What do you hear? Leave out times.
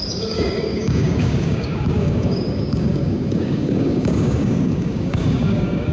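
Indoor basketball game: the ball bouncing on the wooden court, with sneakers squeaking in short high squeals and players calling out, all echoing around the sports hall.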